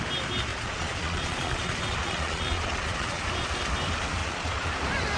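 Steady rushing and splashing of water from fountain jets and a water wall, an even noise that holds at one level.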